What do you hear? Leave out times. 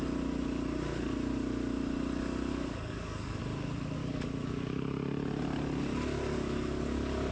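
Dirt bike engine running at low revs on a rough dirt trail.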